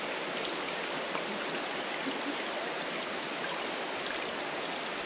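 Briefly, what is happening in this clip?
Shallow rocky brook trickling over stones: a steady, even rush of running water with scattered small drips and ticks, and one sharp click late on.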